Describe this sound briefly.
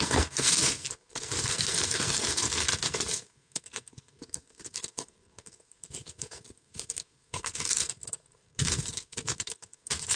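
Campfire crackling as burning sticks and coals are pushed aside, with irregular sharp clicks and scraping.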